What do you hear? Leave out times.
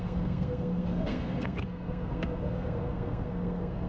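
Steady low hum and rumble of a moving vehicle heard from inside.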